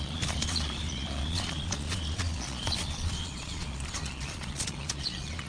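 Kentucky Mountain Saddle Horse stepping sideways on soft dirt in a side pass: faint, irregular hoof steps.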